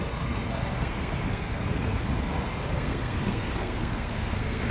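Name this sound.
street traffic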